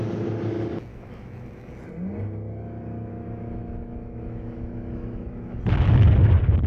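Motorboat engine running steadily. After a cut about a second in, a quieter engine note rises in pitch about two seconds in and settles into a steady hum. Near the end a loud, rough rushing noise lasts about a second, then cuts off suddenly.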